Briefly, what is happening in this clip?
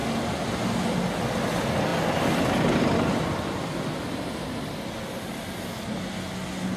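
Double-decker buses driving past close by, engine hum under the hiss of tyres on a wet road.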